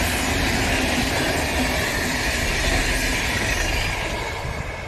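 Iarnród Éireann locomotive-hauled passenger train's coaches rolling past on the track, the steady rumble of wheels on rail, fading about four seconds in as the train pulls away.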